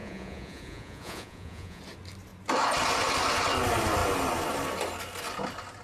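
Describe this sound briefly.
Fiat 126p's air-cooled two-cylinder engine being cranked over and trying to start after about 30 years standing, catching and sputtering without settling into a run.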